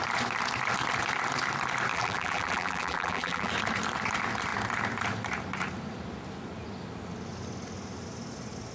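Crowd applauding steadily, stopping fairly suddenly about five and a half seconds in.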